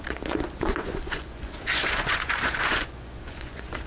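Pages of a Bible being leafed through: a few light paper flicks and rustles in the first second, then a longer paper rustle about two seconds in as a stretch of pages is turned.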